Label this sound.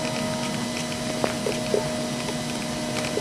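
mouse click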